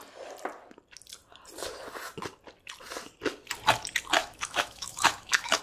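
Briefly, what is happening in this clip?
Close-miked eating of janchi guksu (noodles in anchovy broth): wet chewing with many small sharp clicks.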